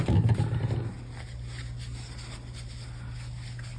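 A spoken word at the start, then a steady low background hum of room tone with no other distinct sounds.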